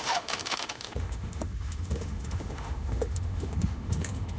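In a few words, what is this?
plastic bag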